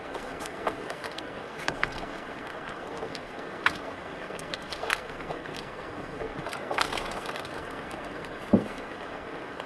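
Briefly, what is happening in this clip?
Steady rain falling on a small van's roof, with scattered clicks and rustles as quilted insulated window shades are handled and pressed into the windows.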